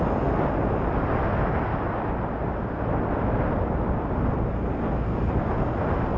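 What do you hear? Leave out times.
Steady wind rushing over the microphone of a camera on a moving motorbike, mixed with the bike's running noise and tyre rumble.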